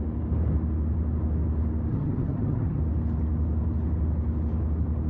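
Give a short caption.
Steady cabin noise of an Airbus A320-214 in cruise, from the engines and the airflow, heard from inside the cabin over the wing.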